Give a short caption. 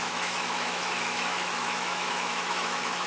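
Aquarium water circulation running steadily: an even rush of moving water, likely from the filter return, over a steady low hum.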